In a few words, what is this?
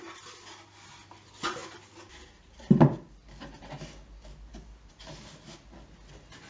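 hammer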